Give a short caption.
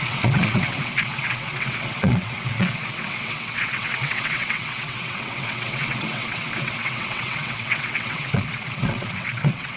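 Water rushing and splashing along the hull of a J/24 sailboat running downwind at about 7 knots.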